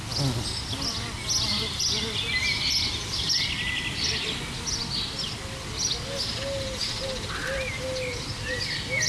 Dennevy, France - French rural landscape
What is the typical sound of a french rural landcape ? Immediatly, I think about a small Burgundy village. It's probably an Épinal print, but no matter. Beyond the stereotype, for me it's above all sparrows, Eurasian collared doves and if summer, a lot of Common Swifts shouting in the sky. Also, it's distant bells, old mobylettes and cycles bells. As countryside, it's often very nag, I let the 4 minutes of mower at the beginning. At the end of the recording, a boat called Adrienne is passing by on the Burgundy canal. The bridge is very small for the boat, thus craft is going extremely slowly.
16 June